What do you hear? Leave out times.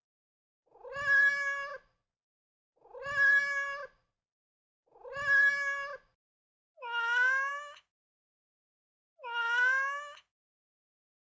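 Recorded domestic cat meows played back by a cat-sounds phone app, one clip looped after another.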